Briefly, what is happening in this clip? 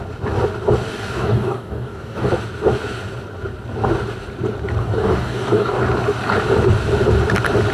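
Water rushing and spraying past the hull of an RS700 skiff planing fast, with wind buffeting the boat-mounted camera's microphone. The hull slaps over the chop in irregular knocks, and a steady hum runs beneath it all.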